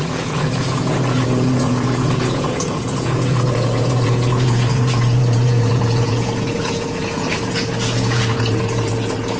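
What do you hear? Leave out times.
Water running in a small aquaponics system: a steady trickle and splash of circulating water into the tank, over a steady low hum.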